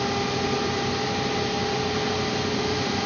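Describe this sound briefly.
Diesel power pack of a self-propelled modular transporter running steadily while the multi-axle transporter carries a heavy crane body: a constant engine drone with a steady whine over it.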